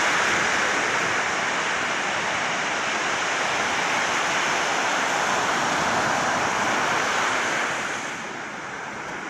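Small sea waves breaking and washing up a sandy beach, a steady surf hiss that eases slightly near the end.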